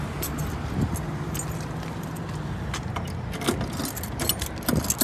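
A bunch of car keys jangling and clinking in a hand as they are sorted through for the trunk key, with scattered sharp clinks that come thicker in the second half.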